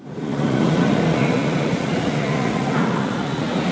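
Steady low rumbling ambience of a large hall, like ventilation noise, coming in just after a moment of silence at the start and holding even.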